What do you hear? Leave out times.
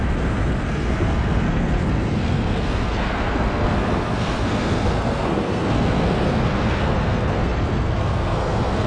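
2018 Nitro Z20 bass boat underway through choppy water: the outboard motor runs steadily under a constant rush of water and wind buffeting the microphone.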